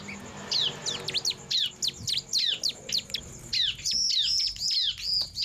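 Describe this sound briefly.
Bar-winged prinia (ciblek) singing in rapid, excited runs of sharp, downward-slurred chirps, nearly without pause and with only short breaks between phrases.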